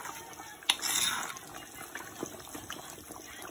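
Aloo gosht curry simmering in a steel pot, bubbling with a wet crackle and small scattered pops. There is a sharp click about half a second in, followed by a short hiss.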